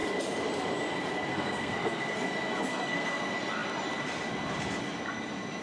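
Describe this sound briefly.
Washington Metro subway train pulling out of an underground station, its cars running past and the rear car moving off down the track, with a steady high whine over the rumble.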